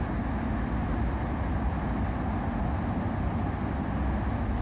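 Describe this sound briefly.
Steady low rumble of city background noise.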